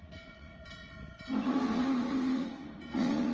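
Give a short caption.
Norfolk & Western Class J 611 steam locomotive approaching with its bell ringing steadily.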